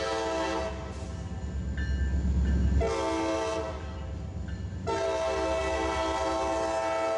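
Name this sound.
train horn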